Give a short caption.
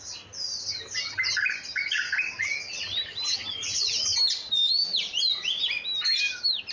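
Many songbirds of mixed kinds singing and chirping at once, a dense tangle of quick high notes and warbles.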